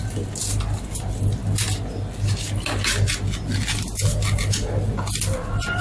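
A small knife trimming and peeling green onion stalks held in the hand: faint, scattered little cuts and scrapes over a low steady hum.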